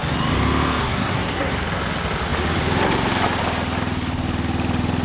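Motorcycle engine running steadily while the bike rides through a shallow stream, with water splashing up around the wheels.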